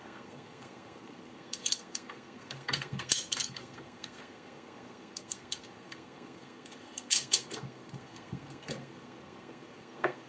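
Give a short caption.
Scattered metal clinks and taps of screws, nylock nuts and a small wrench against a metal jet-boat steering actuator bracket as the fasteners are fitted by hand. The sounds come in short clusters separated by pauses.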